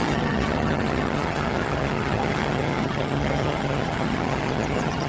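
Loud, steady rumble and road noise of city traffic as double-decker buses drive along a street, with a few faint high squeals near the end.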